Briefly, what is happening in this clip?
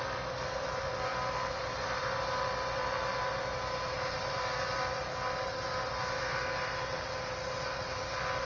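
Combine harvester cutting barley: a steady mechanical drone with a constant whining tone over it.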